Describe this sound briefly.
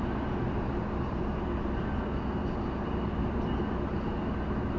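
Steady engine and tyre noise heard from inside a moving car's cabin as it drives into and through a road tunnel.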